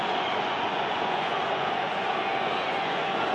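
Steady, even background noise of a football stadium crowd, low in a television broadcast mix with no sharp cheers or whistles.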